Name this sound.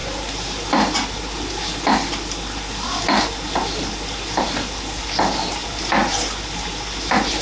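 kitchen utensils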